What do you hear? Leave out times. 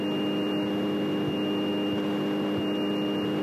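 Single-engine piston airplane's engine and propeller droning steadily at taxi power, heard through the cockpit headset intercom. A constant high-pitched whine sits over the drone.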